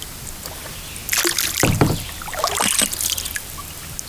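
A hooked smallmouth bass thrashing and splashing at the surface beside a kayak, with the loudest splashes a little under two seconds in and again near three seconds.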